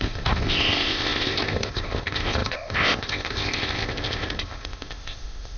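Glove box of a 1979 Mercedes-Benz 450SL opened by hand: a sharp click of the latch under half a second in, then light clicks and knocks and a short rattle about two and a half seconds in.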